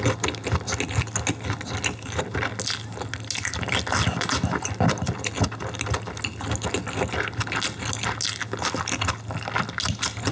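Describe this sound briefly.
Close-miked chewing of vinegar-cured mackerel sashimi (shime saba): a dense, irregular run of wet mouth clicks and smacks that keeps on for most of the stretch, over a low steady hum.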